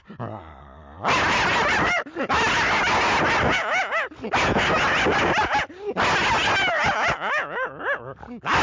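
A man imitating a big dog ready to fight, growling and barking close into a handheld microphone. Long harsh growls broken by short pauses, then a quick run of short rising-and-falling barks near the end.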